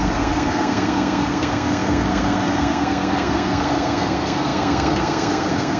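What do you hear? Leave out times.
New Holland 8050 combine harvester running steadily as it moves through the crop harvesting rice: a loud, even drone of the engine and threshing machinery.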